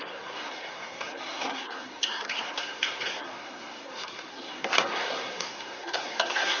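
Small clinks and scrapes of a square metal cookie cutter, its press and a spoon on a plate as pumpkin is packed into the cutter and the cutter is lifted off and set down, with a few sharper clicks in the second half.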